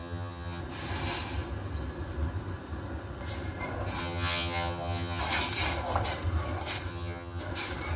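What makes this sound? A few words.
spatula stirring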